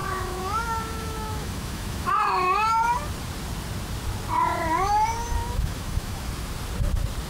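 Domestic cat meowing three times, each a drawn-out call that rises and falls in pitch, the middle one the loudest.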